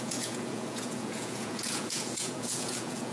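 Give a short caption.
Double-sided cardstock being handled and pressed into shape by hand.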